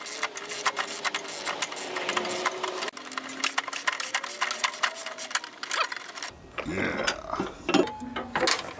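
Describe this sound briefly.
Socket ratchet clicking in quick runs as a 9/16 nut is backed off the bolt of a mower deck's idler pulley, with small metal clinks of the tool.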